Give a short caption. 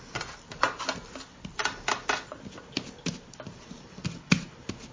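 Hands patting and pressing a soft flour-and-water dough casing wrapped around a whole chicken in a non-stick metal baking pan: a string of irregular soft pats and light taps, with small knocks of the pan.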